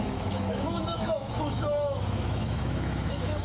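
Low engine rumble of a heavy vehicle passing, over acoustic guitar playing, dropping away just before the end.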